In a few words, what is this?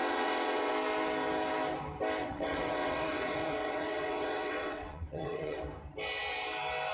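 train horn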